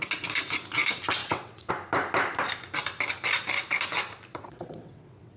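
Metal spoon stirring red paste and sesame oil together in a small ceramic bowl, clinking and scraping against the bowl in quick strokes; the stirring stops about four and a half seconds in.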